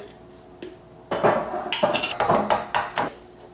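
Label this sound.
spoon and bowl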